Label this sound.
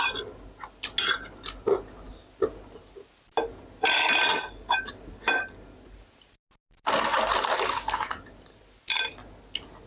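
chewing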